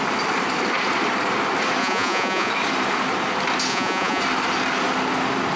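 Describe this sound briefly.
Volvo EC 700B HR demolition excavator working under load, its engine and hydraulics giving a steady hum while the MBI CR 80R concrete shear crushes heavily reinforced concrete with continuous crunching and grinding. A few sharp cracks break through as the concrete gives way.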